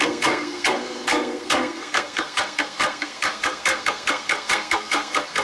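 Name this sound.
percussion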